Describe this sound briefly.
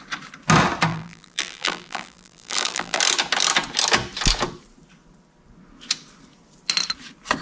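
Scattered clicks, taps and rustling as plastic trim covers are handled and pressed into place around a motorcycle's front fork.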